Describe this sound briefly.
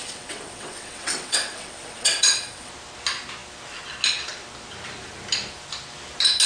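Metal buckle hardware of a 5-point racing harness clinking and clicking as the belts are fastened, with rustling of webbing and clothing.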